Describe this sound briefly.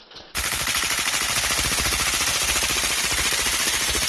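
A drum-fed firearm firing on full auto.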